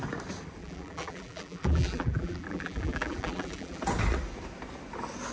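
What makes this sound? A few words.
door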